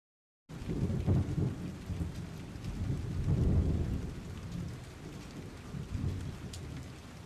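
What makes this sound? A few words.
thunderstorm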